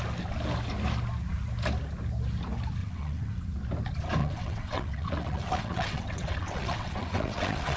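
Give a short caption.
Steady low rumble of wind on the microphone, with sea water slapping and splashing against the boat's hull.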